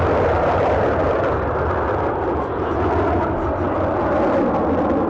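Loud, steady jet noise from Aermacchi MB-339 jet trainers flying over, their turbojet engines making a dense rushing roar with a low rumble beneath.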